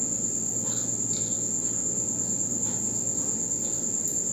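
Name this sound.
high-pitched trill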